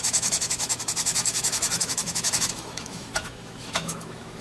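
Sandpaper rubbed back and forth over a small plastic model part, in quick even strokes about six a second that stop near three seconds in, followed by a few faint clicks.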